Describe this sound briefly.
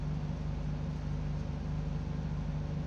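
Steady low mechanical hum over an even hiss, unchanging throughout.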